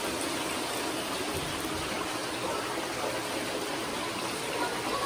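Water running and trickling steadily through the channels and basins of a children's water play table.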